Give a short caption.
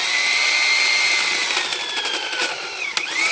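Corded electric drill running with a steady whine as it bores into the steel filling port of an LPG tank, its pitch stepping up a few times.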